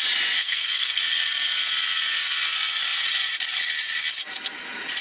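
Hole saw in a drill press cutting into a steel pipe: a steady, high-pitched grinding cut that eases off near the end.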